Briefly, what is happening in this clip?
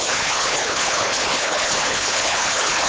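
Fireworks and firecrackers going off close by.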